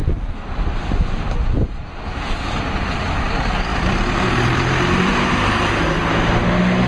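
A single-deck city bus's diesel engine running close by, over traffic noise, with wind buffeting the microphone in the first couple of seconds.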